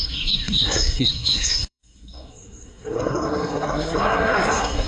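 Small birds chirping and calling in short high notes. About two seconds in, the sound cuts out abruptly, and after a second a steady rushing outdoor noise sets in with a few faint chirps over it.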